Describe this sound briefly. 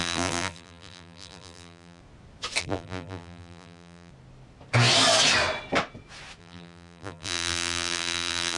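Woodshop power tools in short edited bursts.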